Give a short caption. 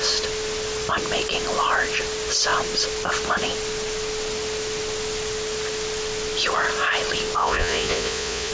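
Steady hiss with a constant 432 Hz tone underneath, over which a voice whispers short affirmation phrases in three spells.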